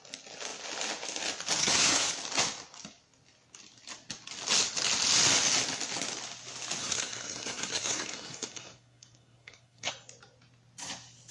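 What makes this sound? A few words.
plastic bag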